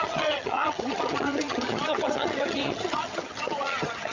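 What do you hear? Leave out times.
Several riders' voices talking and calling out, not close to the microphone, over the hoofbeats of horses walking on a dirt trail.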